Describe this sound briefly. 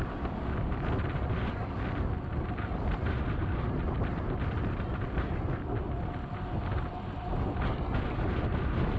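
Wind rushing and rumbling over the microphone of a mountain bike's action camera at riding speed on asphalt, mixed with the rolling of the bikes' tyres on the tarmac. A faint steady hum drifts in and out.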